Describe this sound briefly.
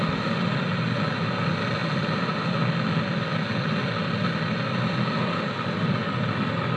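Gas brazing torch flame hissing steadily while silver-brazing a refrigerator condenser tube joint.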